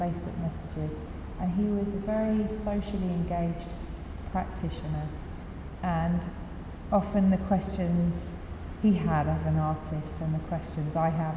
rainy day at Drill Hall, Portland, Dorset - remembering Joe Stevens
I had a lovely conversation with Hannah Sofaer who remembers Joe from his creative conversations radio broadcasts; we spoke about Joe and about my interest in retracing his steps. She thought I should make a recording explaining some of this and so I did try. I probably should have had the mic a bit closer to me, but the hall is so amazing and I wanted to capture more of the resonance of the space, the traffic outside. I hope you can still hear me trying to explain myself.